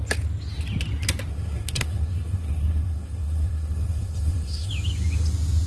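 A few faint, sharp clicks in the first two seconds, then faint bird chirps about five seconds in, over a steady low outdoor background noise.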